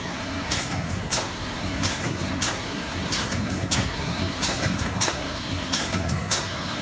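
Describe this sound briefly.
Side seal shrink wrapping machine running: a steady drone of conveyors and shrink tunnel.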